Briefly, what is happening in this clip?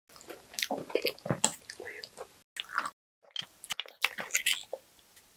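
Close-miked chewing of strawberry cheesecake with crumble topping: many small wet mouth clicks and light crunches.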